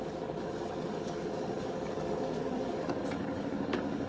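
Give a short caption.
A sailboat's inboard engine running steadily as the boat motors along.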